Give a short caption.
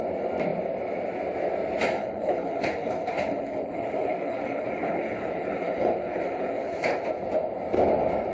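Antweight combat robots fighting: a steady whir from a spinning weapon and whining drive motors, with frequent sharp knocks and scrapes as the robots hit each other and the arena walls.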